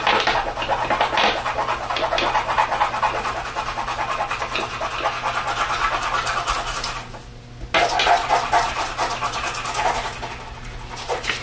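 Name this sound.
crayon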